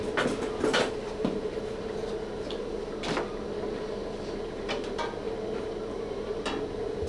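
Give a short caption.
A steady hum with scattered light clicks and knocks from handling close by.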